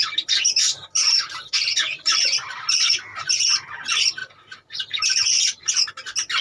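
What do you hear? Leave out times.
Budgerigars chattering: a steady stream of rapid, short, high chirps and squawks from several birds at once.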